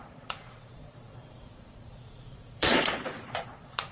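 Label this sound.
rifle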